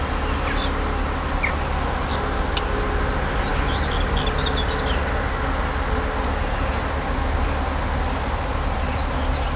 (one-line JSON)
{"title": "In den Reben, Kallstadt, Deutschland - In Kallstadt summen die Bienen", "date": "2022-06-10 15:00:00", "description": "Natur, Weinreben, Bienen summen, Vögel singen, Fahrgeräusche von Straße, Land", "latitude": "49.50", "longitude": "8.18", "altitude": "152", "timezone": "Europe/Berlin"}